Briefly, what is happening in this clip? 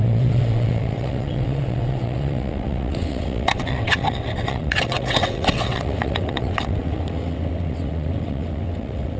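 A motor vehicle engine running close by with a steady low hum that slowly fades.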